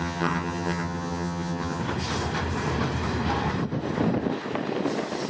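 Freight train cars rolling past on the rails: a steady rumble of steel wheels on track with occasional clicks over the rail joints. The deep part of the rumble fades about four seconds in.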